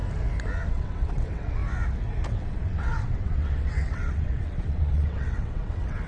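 Birds calling repeatedly outdoors, short calls about once a second, over a steady low rumble.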